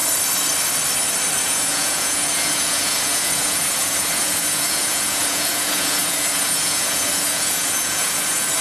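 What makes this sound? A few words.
band saw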